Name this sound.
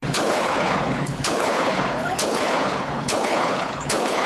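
gunfire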